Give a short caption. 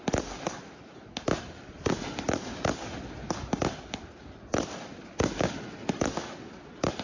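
Fireworks display.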